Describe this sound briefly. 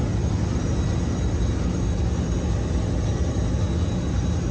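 Loud, steady machinery drone of a ship's engine room, with faint steady whining tones above it.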